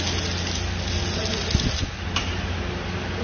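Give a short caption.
Electric arc welding on a tractor rotary harrow door.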